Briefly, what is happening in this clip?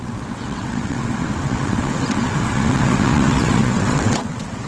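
Road traffic passing steadily: a continuous wash of tyre and engine noise from cars.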